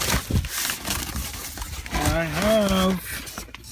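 Cardboard boxes and plastic-wrapped fireworks packs being shifted and rummaged through by hand, a run of sharp knocks and crinkling rustles, with a short drawn-out vocal 'uhh' about two seconds in.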